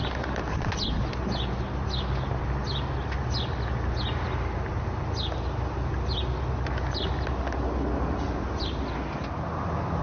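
A bird chirping, a short falling note repeated about every two-thirds of a second, over a low steady hum.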